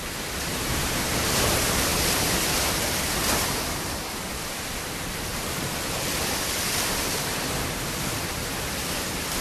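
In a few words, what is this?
ocean waves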